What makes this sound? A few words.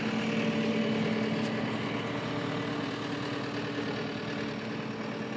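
ATV engine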